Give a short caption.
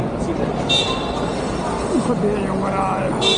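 Busy traffic-and-crowd noise under a concrete canopy: a voice talking nearby over a steady rumble of vehicles.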